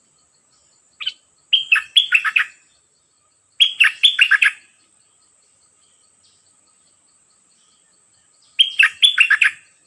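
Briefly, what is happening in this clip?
Bulbul calling.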